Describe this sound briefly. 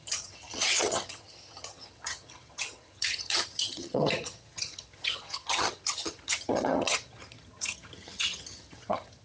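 Close-up eating sounds: crisp fried battered fritters (beguni and cauliflower pakoras) being bitten and crunched, with chewing and many small wet mouth clicks.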